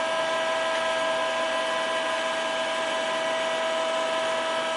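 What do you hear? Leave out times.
Electric motor and hydraulic pump of a forging press running steadily, a constant whining hum that switches on abruptly, with a few short sharp metallic clicks as steel is handled at the dies.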